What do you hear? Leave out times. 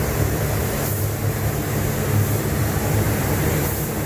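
Paint spray gun hissing as paint is sprayed onto a car body, over the steady drone of the paint booth's ventilation.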